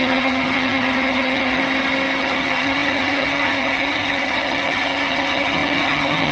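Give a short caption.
Countertop blender blending a fruit-and-vegetable smoothie: the motor starts at once, runs steadily at one speed.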